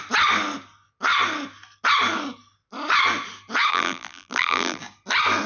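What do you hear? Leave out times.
A small black-and-tan dog barking and growling in short, snappy barks, about a dozen in a row at a steady pace, each falling in pitch: an angry, defensive display with bared teeth, which the owner puts down to her having just been given a bath.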